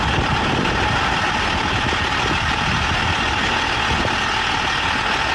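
Fire truck's engine idling steadily.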